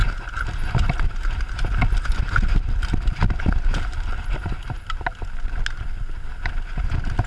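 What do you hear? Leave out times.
Mountain bike rattling down a rough dirt and rock downhill trail: a steady low rumble with constant irregular knocks and clatter from the bike as it hits bumps.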